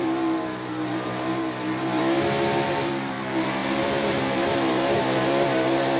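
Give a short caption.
Chevrolet pickup truck's engine at full throttle pulling a weighted sled.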